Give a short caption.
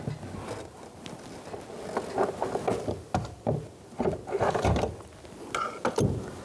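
Irregular clicks, knocks and creaks of a ratchet and lock ring tool working loose the lock ring on a Volkswagen Beetle's fuel pump.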